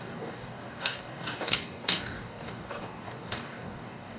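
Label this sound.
handling noise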